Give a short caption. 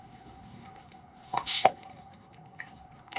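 Black Shiba Inu eating, chewing and crunching its food topped with meat.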